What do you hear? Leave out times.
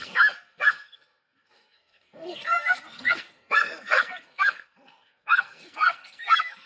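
Several dogs in a scuffle, growling and barking, with short sharp cries.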